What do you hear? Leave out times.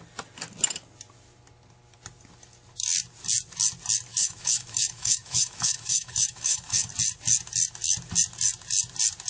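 A few light clicks and a knock of carburetor parts being handled.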